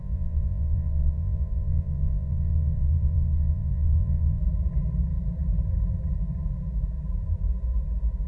Las Palmas, Gran Canaria, support wire
contact microphones on bus station's support wire